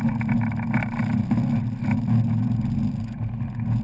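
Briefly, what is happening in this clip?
Personal watercraft engine running steadily under way across choppy water, with water noise over the hull.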